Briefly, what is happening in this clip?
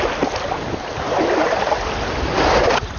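Boots sloshing and splashing through a shallow, flowing river as people wade across it, over the rush of the water.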